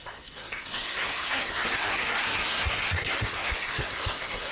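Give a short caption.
Audience applauding.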